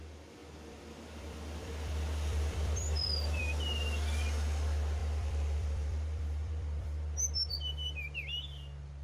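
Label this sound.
flycatcher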